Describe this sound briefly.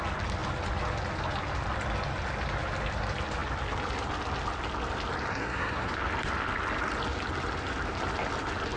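Pan of coconut-milk vegetable stew with tilapia simmering.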